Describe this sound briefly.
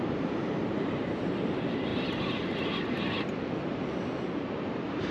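Wind buffeting the body-worn camera's microphone on an open surf beach.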